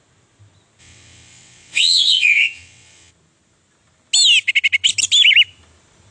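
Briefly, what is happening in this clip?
Orange-headed thrush singing.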